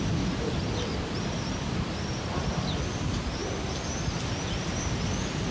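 Birds calling with short, high chirps repeated every half second or so, over a low steady rumble.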